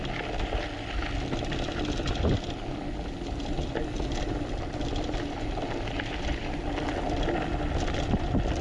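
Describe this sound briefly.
Mountain bike rolling fast down a dirt and gravel trail: steady wind rumble on the microphone with knobby-tyre noise, and frequent small clicks and rattles from loose stones and the bike's frame and parts.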